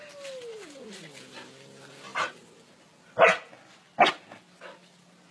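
A drawn-out cry that holds and then falls in pitch, followed about three and four seconds in by two loud barks from a Belgian Malinois.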